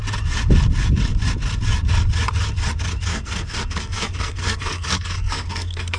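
Hand sawing through a log with a wooden-framed bow saw: fast, even back-and-forth strokes of the metal blade rasping through the wood. It stops shortly before the end.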